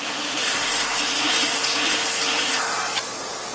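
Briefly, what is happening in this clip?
A shop vac is switched on and runs with a steady rushing whine as it sucks debris out of an engine's spark plug holes.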